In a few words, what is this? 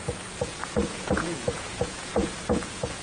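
horse hooves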